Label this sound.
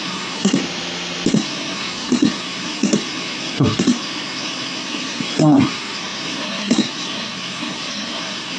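keyboard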